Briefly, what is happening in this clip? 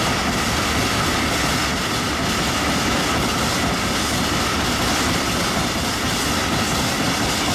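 Freight train of hooded steel-coil wagons rolling past.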